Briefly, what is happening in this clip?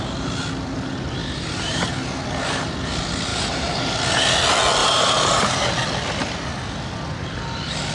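Remo Hobby 1621 Rocket 1/16-scale RC short course truck driving on asphalt: the brushed electric motor whines over the tyre noise.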